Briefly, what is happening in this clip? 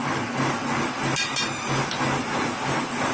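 Workshop machinery running with a steady rhythmic pulse, broken by sharp metal clinks and knocks as a stack of steel sprockets on a mandrel is handled and its nut is worked.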